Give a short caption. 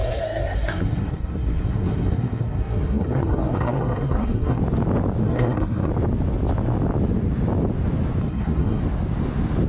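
Wind buffeting the microphone with a loud, steady rumble as a downhill bicycle speeds down a village path.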